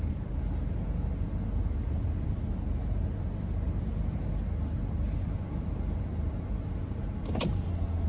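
Car engine and road rumble heard from inside the cabin as the car creeps forward at low speed, a steady low drone that grows a little louder near the end. A single sharp click about seven seconds in.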